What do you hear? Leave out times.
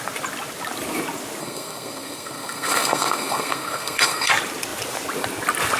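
Soft water sloshing and small splashes from a hooked steelhead working at the river's surface.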